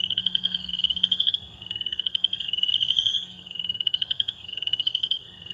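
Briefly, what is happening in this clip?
Spring peepers calling from a flooded woodland pool.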